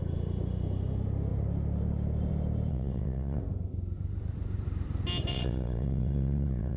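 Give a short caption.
A cruiser motorcycle's engine running under way in traffic, easing off and picking back up a few times.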